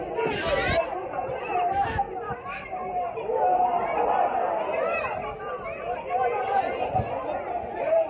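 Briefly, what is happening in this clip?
A small crowd of football spectators talking and calling out over one another.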